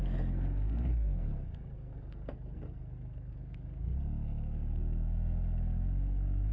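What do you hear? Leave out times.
John Deere Gator 855D's three-cylinder diesel engine running as the utility vehicle drives off-road, its pitch rising and falling with the throttle.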